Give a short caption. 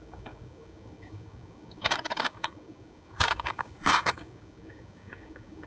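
Plastic Blu-ray cases handled and snapped open and shut.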